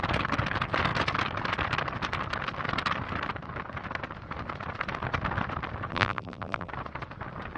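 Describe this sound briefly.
Rushing wind and road noise from a moving car, buffeting the phone's microphone with many crackling clicks.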